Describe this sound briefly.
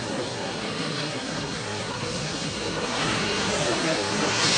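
Dash 8-300 turboprop airliner taxiing, its two turboprop engines and propellers running.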